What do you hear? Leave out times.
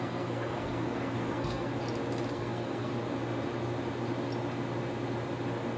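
Steady low mechanical hum, with a few faint light clinks of steel parts as the pieces of a homemade crimping die are fitted into their steel base plate.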